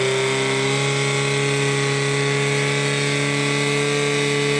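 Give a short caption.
Fire pump engine idling steadily.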